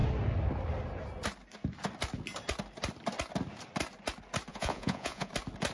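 A heavy blast's low rumble fades away, then a replica M1862 .58-calibre hand-cranked Gatling gun fires a steady string of sharp shots, about five a second, as the crank is turned.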